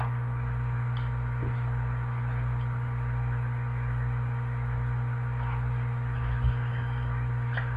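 A steady low electrical hum under faint room tone, with one soft knock about six and a half seconds in.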